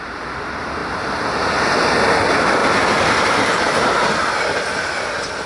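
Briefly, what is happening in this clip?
A freight train hauled by an electric locomotive passes close by.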